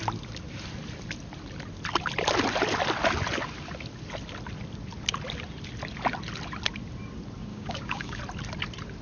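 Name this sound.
water splashing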